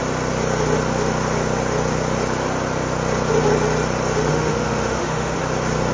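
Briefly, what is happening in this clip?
Homemade bandsaw mill's 6.5-horsepower gas engine running steadily.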